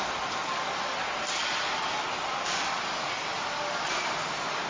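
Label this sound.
pad strikes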